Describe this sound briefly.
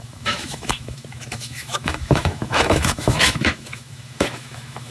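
A cat pawing and scratching inside a cardboard box.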